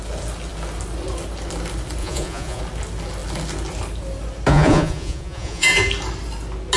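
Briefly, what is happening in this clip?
Hot water poured quietly from a kettle into a glass mixing bowl.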